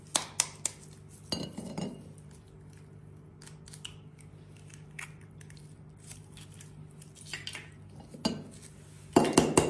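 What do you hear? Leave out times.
Raw eggs being cracked into a glass mixing bowl.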